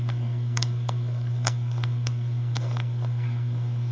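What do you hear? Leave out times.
Beyblade Burst spinning-top parts, plastic layers with a metal ring and a driver, clicking and clacking as they are handled and taken apart. The clicks are irregular.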